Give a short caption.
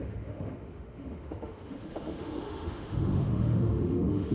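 Passenger train running along the track: wheels clattering over the rails with a steady rumble and rush of air, the noise swelling and easing several times.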